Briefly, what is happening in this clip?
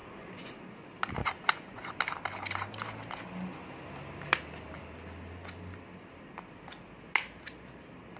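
Light clicks and taps from a metal phone-holder clamp being fitted onto the ball joint of the stand's arm, with a knurled knob turned on the threaded stud.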